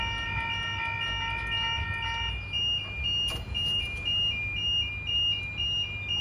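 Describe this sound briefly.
Railway level crossing warning bells sounding as an electric train approaches.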